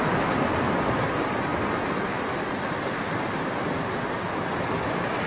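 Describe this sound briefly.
Ocean surf: a steady wash of waves breaking on a rocky shore.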